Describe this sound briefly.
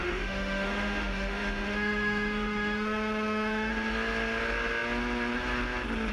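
GM Quad 4 inline-four engine of a circle-track race car at racing speed, heard from inside the cockpit, raspy.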